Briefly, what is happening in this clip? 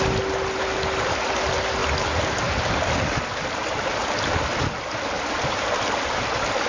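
Spring water welling out of the ground and running over rocks in a shallow spring branch, a steady flowing babble.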